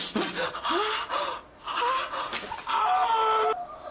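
A person's short wordless vocal sounds, several wavering gasps and moans in a row with brief gaps between them, over bits of rustling noise.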